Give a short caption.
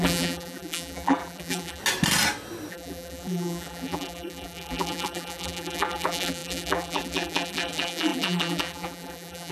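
A knife cutting through the crisp, flaky puff-pastry crust of a baked pie, crackling in quick runs of clicks, with the metal blade clinking and scraping against the glass baking dish.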